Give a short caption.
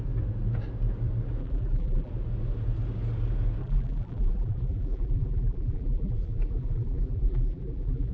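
Steady low rumble of wind and road noise picked up by a bicycle-mounted GoPro while riding.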